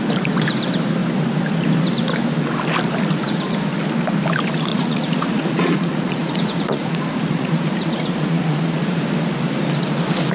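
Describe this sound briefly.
Kayak paddle strokes in calm lake water: the blade dipping and splashing now and then, with a few light clicks, over a steady low background hiss.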